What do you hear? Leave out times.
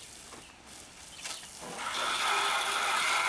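Garden hose spray nozzle hissing as its jet of water beats on the car's roof, glass and rear window louvers.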